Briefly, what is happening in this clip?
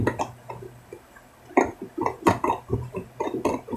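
Irregular plastic clicks and knocks as a large Elmer's Glue-All bottle is handled and its orange cap worked open, over a steady low hum.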